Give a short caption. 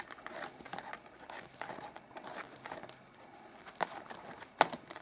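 Knitting needles clicking and yarn rustling as a row of knit stitches is worked.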